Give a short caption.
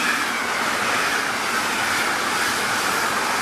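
Container freight train hauled by an SBB Cargo E484 electric locomotive passing at speed: a steady, loud rush of wheels on rails and displaced air.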